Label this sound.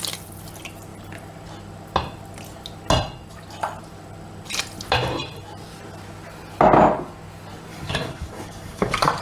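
pouring liquid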